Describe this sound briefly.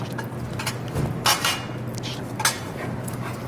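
A few light metallic clinks and knocks as a detection dog noses among small metal scent boxes.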